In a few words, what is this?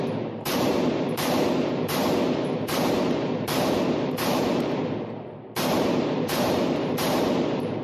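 rifle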